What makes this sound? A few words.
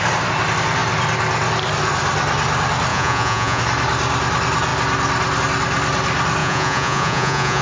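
motorcycle engine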